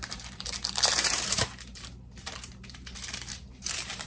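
The plastic wrapper of an individually wrapped cheese slice crinkling as it is peeled off the slice, in irregular rustles that are loudest about a second in.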